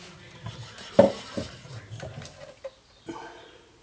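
Knocks and light scraping as the metal chassis of an Ibanez TSA15 tube amp head is slid out of its cabinet by hand: one sharp knock about a second in, then a few lighter clicks and knocks.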